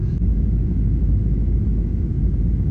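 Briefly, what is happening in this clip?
Jet airliner cabin noise during landing: a loud, steady rumble of engines and airflow heard from inside the cabin as the plane comes down and rolls along the runway.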